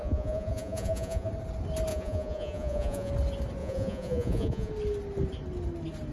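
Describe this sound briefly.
Electric trolleybus traction motor whining under the ride noise inside the bus.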